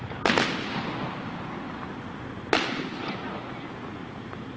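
Aerial firework shells bursting in the sky: a quick double bang about half a second in and another single bang near the middle, each dying away slowly.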